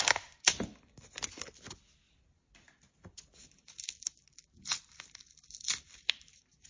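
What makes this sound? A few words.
foil wrapper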